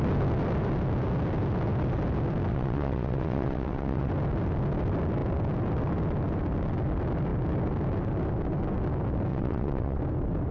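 Space Shuttle Atlantis's solid rocket boosters and main engines firing during ascent: a loud, steady, deep noise that thins slightly at the top in the second half.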